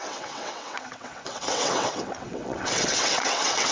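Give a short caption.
Rocky Mountain Underground North Shore 114 skis sliding and carving through deep powder snow.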